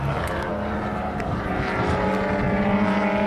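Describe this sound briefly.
Two large radio-controlled model airplanes flying past, their engines buzzing as two steady tones that bend slightly in pitch.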